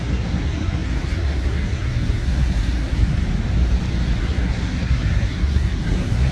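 Steady outdoor street ambience on a wet, snowy night: a continuous hiss over a low rumble, with no distinct footsteps standing out.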